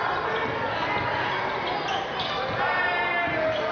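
A basketball bouncing on a gym floor amid a crowd's voices, with a few sharp knocks and short squeals during play.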